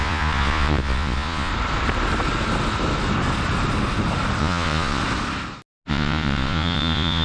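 Steady, loud rumble of road and wind noise from a moving vehicle, heaviest in the low end, cutting out completely for a moment about five and a half seconds in.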